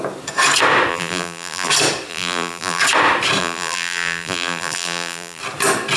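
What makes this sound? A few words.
hand plane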